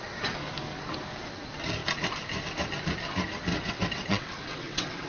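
Cheese grated on a metal hand grater: a faint, quick run of short rasping strokes, several a second, through the middle, after a couple of soft clicks.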